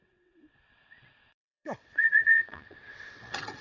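A short whistle: a quick falling swoop, then three quick rising notes, with a few soft knocks near the end.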